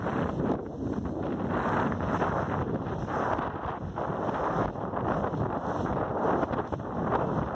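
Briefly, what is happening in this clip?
Wind buffeting the microphone of a motorboat under way, a steady rushing noise that flutters up and down, with the boat's running noise on the water beneath it.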